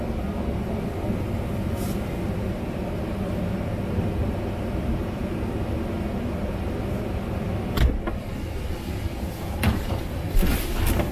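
Steady low rumble of a pickup truck idling, heard from inside its cab. Near the end come several sharp clunks as the driver's door is opened and then thumps shut.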